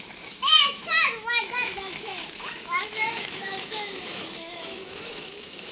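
Young children's voices: two loud, shrill calls just under a second in, then quieter chatter.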